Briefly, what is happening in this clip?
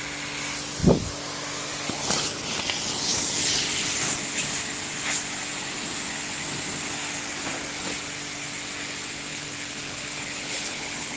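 Pressure washer running with a steady hum while its water jet hisses.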